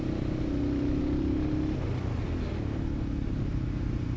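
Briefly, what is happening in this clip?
Enduro motorcycle engine running under way, heard from on the bike.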